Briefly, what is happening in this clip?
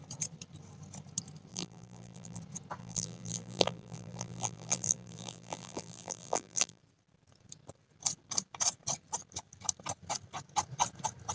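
Small snakehead fish being scaled on the steel blade of a boti.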